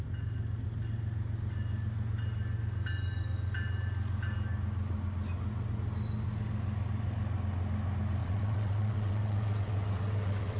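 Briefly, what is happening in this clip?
BNSF GE diesel-electric locomotives, an ES44DC leading a C44-9W, approaching under power with a freight train: a steady low engine rumble that grows louder as they draw near.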